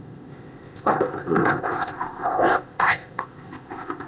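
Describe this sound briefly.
Plastic Bumblebee Transformers toy being folded by hand: its parts scrape and rub against each other.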